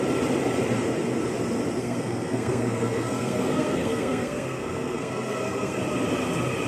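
Taiwan Railways electric commuter train rolling slowly alongside the platform as it pulls into the station and slows: a steady rumble of wheels on rails with a faint electric whine.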